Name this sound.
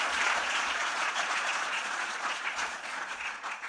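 audience applause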